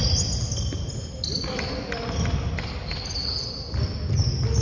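Basketball dribbled on a hardwood gym floor, with players' sneakers squeaking several times in short high squeals as they run.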